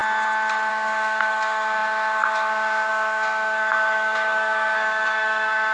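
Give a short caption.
Stepper motors of a Lowrider 3 CNC driving the gantry along the table in a demo move, with no cutting: a faint, steady whine of several tones.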